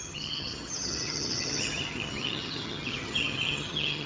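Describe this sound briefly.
Small birds chirping and singing in short, rapid trills over a steady hiss of outdoor background noise.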